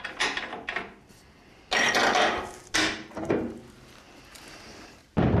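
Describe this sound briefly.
Metal clunks and knocks from a bowl coring machine as its coring knife is loosened and taken off.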